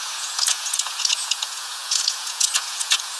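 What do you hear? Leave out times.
Irregular sharp clicks and taps of greenfinches pecking at seeds on a plastic feeder tray, coming in quick runs.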